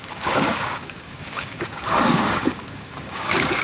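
A small boat being hauled through shallow swamp water and thick water plants: water sloshing and leaves brushing the hull, in three surges about a second and a half apart.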